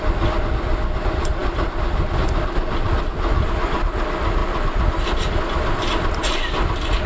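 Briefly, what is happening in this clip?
Loud, steady low mechanical rumble with the character of traffic or machinery, and a few faint scissor snips over it.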